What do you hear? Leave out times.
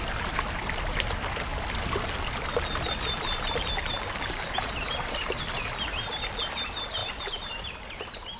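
Stream water trickling steadily.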